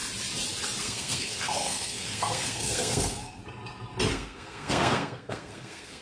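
Kitchen tap running water into the sink, shut off suddenly a little under three and a half seconds in, followed by a few light knocks and clatters.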